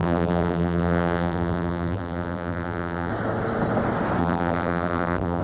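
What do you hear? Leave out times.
Steady road-traffic and engine noise, with a low engine drone under a constant rushing hiss.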